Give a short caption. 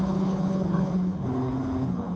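Hong Kong double-decker tram's electric running gear giving a loud steady hum.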